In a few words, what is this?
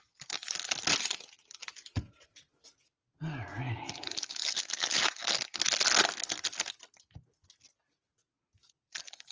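card pack wrapper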